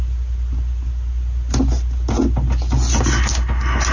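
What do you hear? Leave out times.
Paper sticker pieces handled and pressed onto a planner page: scattered light clicks and ticks.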